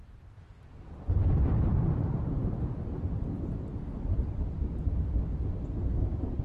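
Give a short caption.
Thunderstorm.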